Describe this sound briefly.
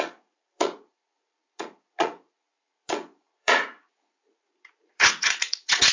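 Small magnetic balls clicking and snapping together as hands press and shape them into a block, in quick runs of sharp clicks broken by pauses.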